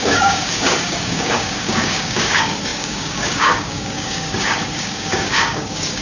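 Tofu and egg stir-frying in a stone-coated nonstick wok: a steady sizzle, with a spatula scraping and knocking against the pan about once a second as the pieces are tossed.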